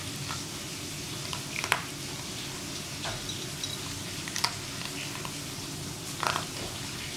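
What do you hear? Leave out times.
A small dog eating dry kibble from a ceramic bowl: irregular sharp crunches and clinks of food and muzzle against the bowl, about a dozen in all, over a steady low hum.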